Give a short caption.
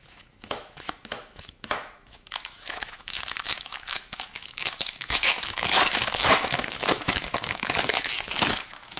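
Foil trading-card pack wrapper crinkling as it is torn open and the cards are pulled out.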